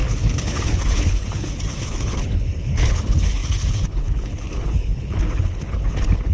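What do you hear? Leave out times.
A mountain bike ridden fast down a dirt trail strewn with dry leaves: wind buffeting the microphone in a steady low rumble, mixed with the hiss of the tyres rolling over dirt and leaves.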